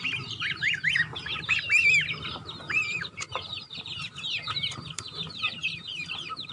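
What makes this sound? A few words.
gosling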